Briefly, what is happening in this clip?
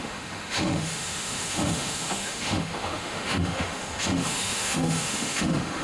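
Steam locomotive pulling away slowly, its exhaust chuffs coming a little quicker as it moves off, over a steady hiss of steam from the cylinder drain cocks.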